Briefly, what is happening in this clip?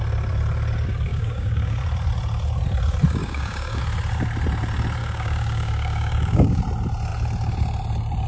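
Dongfeng mini tractors' diesel engines running steadily under load while tilling soil, with a strong low hum.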